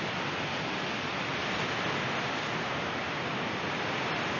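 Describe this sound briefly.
A loud, steady rushing noise, even and unbroken, with no tones, rhythm or separate events.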